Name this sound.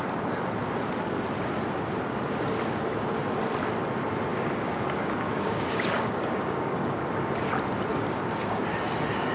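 ship engine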